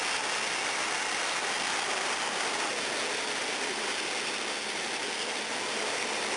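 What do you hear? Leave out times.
Many battery-powered Plarail toy trains running at once on plastic track: a steady, dense mechanical din of their small electric motors, gears and wheels.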